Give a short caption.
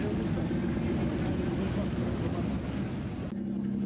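A boat's engine running steadily with a low drone.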